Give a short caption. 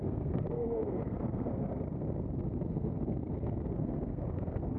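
Steady wind on the microphone and road rumble from a handcycle rolling along tarmac.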